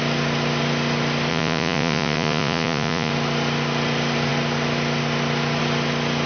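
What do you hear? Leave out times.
Stanley CH7 chipper shredder's 270 cc single-cylinder engine running steadily at constant speed with no load, on its first start-up, turning the heavy cutting flywheel, which has no clutch to disengage it. It runs evenly, the sign of a healthy first start.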